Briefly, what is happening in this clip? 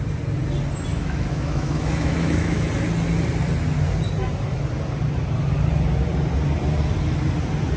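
City street traffic noise: cars and motorbikes running along the road, heard as a steady low din.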